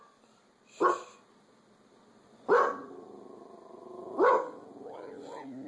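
A dog barks four times, sharp and loud, about a second and a half apart. These are territorial alarm barks at a TV screen that she treats as a threat.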